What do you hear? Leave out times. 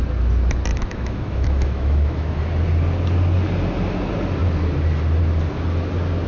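Street ambience on a quiet city road while walking.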